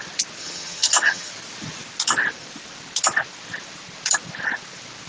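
Computer mouse clicking faintly, a click or a quick pair of clicks about once a second, as lines in a CAD sketch are selected one after another.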